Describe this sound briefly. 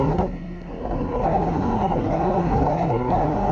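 1/10-scale Axial SCX10 RC crawler's electric motor and geared drivetrain whining in spurts as it crawls over a log and rocks, the pitch wavering with throttle and load.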